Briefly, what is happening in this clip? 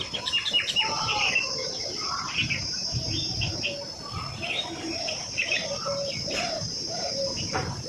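Birds chirping, with many short, quick calls, over a steady high-pitched insect trill.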